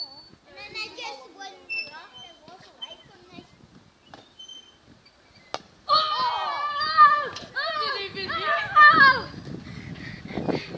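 Children's voices shouting and calling out during play, fairly quiet at first and much louder from about halfway through. A single sharp knock sounds just before the loud shouting starts.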